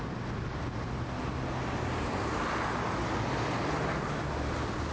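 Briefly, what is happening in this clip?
Tram running: a steady rumble with a low hum that rises and falls in pitch as it goes.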